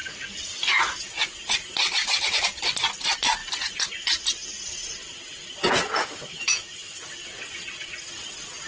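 A metal spoon scraping and clinking in quick strokes as herb marinade is scooped from a bowl onto a raw leg of lamb, then a single thump about five and a half seconds in and a click just after.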